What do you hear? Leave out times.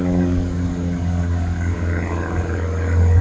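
A small biplane's piston engine and propeller droning overhead.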